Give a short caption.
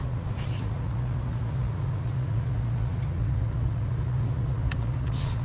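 Trigger spray bottle of bug and streak remover squirted in quick strokes onto an RV's painted front cap.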